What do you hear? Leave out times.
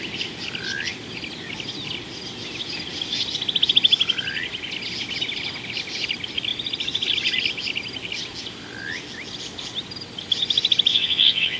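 Birds calling.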